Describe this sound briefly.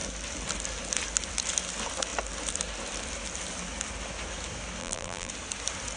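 A bicycle riding through snow: wind rumbling on the microphone, with the tyres crackling over the snow and scattered small ticks.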